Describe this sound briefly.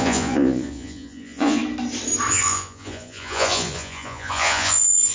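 Small dog whining in a series of short, uneven cries.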